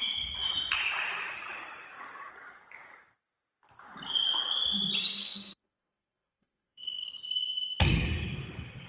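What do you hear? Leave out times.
Table tennis rally: the ball clicking off the bats and the table in quick exchanges, with short high squeaks from shoes on the hall floor.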